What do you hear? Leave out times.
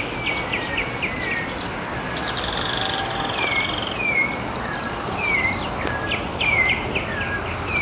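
A steady, high-pitched chorus of crickets and other insects.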